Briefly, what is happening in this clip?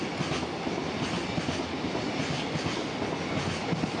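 JR Freight EF210 electric locomotive and its long container freight train passing close at speed.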